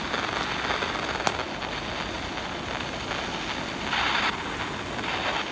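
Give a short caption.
Steady rush of a flooded creek pouring over a low dam.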